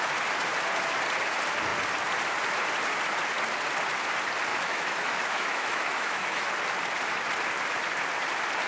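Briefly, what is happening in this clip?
Large theatre audience applauding: dense, steady clapping with no breaks.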